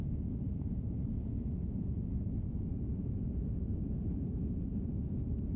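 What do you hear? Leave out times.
Steady low rumble of an airliner's jet engines and airflow, heard inside the passenger cabin during the climb after takeoff.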